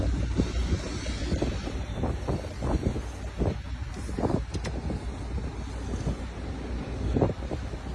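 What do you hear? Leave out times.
Steady low wind rumble buffeting the microphone out on open water, with faint scattered splashes or knocks.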